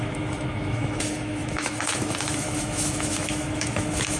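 Gloved hand rubbing spice onto whole fish in a glass baking dish: soft squishing with scattered light clicks and taps, clustered about two seconds in and again near the end, over a faint steady hum.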